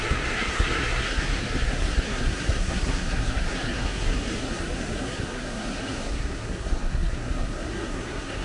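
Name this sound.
ocean waves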